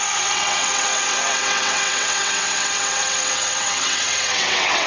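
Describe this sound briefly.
Mini Titan E325 electric RC helicopter's motor and main rotor running at a steady pitch.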